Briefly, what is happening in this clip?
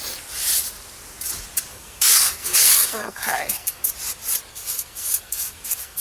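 Shovel scooping and dumping wet stone dust (stone dust mixed with water).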